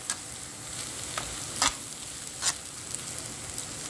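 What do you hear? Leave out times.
Rice noodles sizzling in a hot pan while being tossed with metal tongs.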